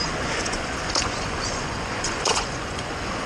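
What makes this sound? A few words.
river water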